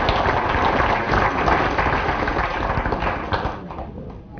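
Audience applauding, dense clapping that dies away about three and a half seconds in.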